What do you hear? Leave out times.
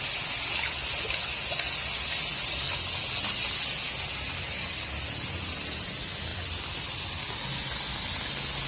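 Muddy rainwater gushing and splashing through a roadside culvert drain grate as it is cleared with a stick, with rain falling; a steady rushing with a few faint clicks.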